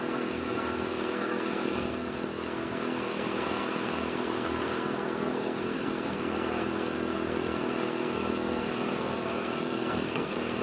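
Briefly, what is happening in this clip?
Engine running steadily at a constant speed, as a power unit does when driving hydraulic rescue tools, with a couple of sharp snaps, the loudest late on.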